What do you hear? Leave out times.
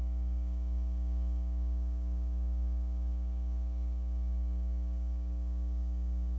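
Steady electrical mains hum with a buzzy edge and nothing else. The voice has cut out, leaving only the hum of the sound system's line.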